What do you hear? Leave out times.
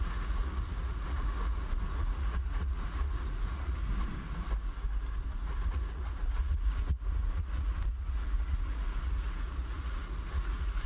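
Wind buffeting an action camera's microphone as a windsurf board sails fast over choppy water, with a steady low rumble and the rush and hiss of spray off the board.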